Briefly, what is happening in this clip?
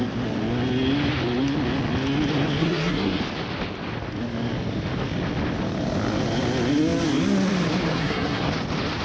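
KTM 150 SX two-stroke dirt bike engine at race pace. It revs up in rising sweeps and drops back again and again through gear changes and corners.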